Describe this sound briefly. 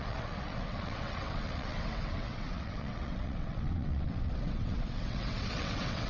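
Heavy surf breaking on a rocky shore, with wind buffeting the microphone.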